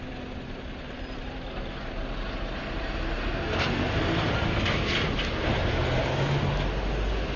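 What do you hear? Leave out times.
Road traffic at a busy city junction: red double-decker buses and a fire engine pulling past with a steady engine rumble.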